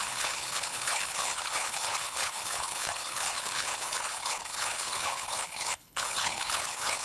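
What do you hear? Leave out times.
1Zpresso E-Pro hand coffee grinder being cranked steadily, its burrs crunching through whole coffee beans at a pour-over grind. The grinding breaks off briefly a few times.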